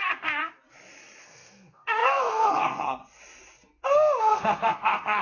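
A man's voice making drawn-out, high-pitched wailing cries that rise and fall in pitch, two long ones, with breathy hissing exhales between them.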